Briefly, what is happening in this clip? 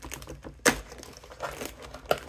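Scattered light clicks and paper rustling as protective paper is torn and pulled off a new binder's gold metal rings.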